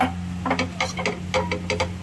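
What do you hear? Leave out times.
Metal spoon stirring poha in a stainless-steel pan, clicking and scraping against the pan in quick irregular taps, over a steady low hum.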